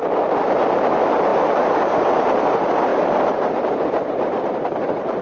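Hyundai Genesis Coupe driving: a steady rush of road and wind noise with no clear engine note, a little louder between about a half and three and a half seconds in.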